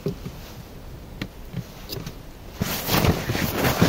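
A few faint clicks, then from about two-thirds of the way in a padded winter suit rustling and snow crunching as a person shifts and gets up from a seat on snow.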